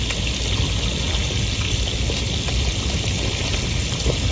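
Garden hose running, water spraying steadily out of its open end onto the grass.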